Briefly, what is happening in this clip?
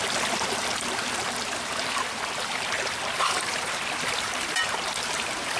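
Steady rushing water noise.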